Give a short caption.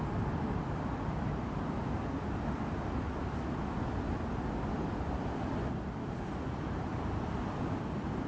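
Steady train and road noise as a diesel railcar runs away down the line.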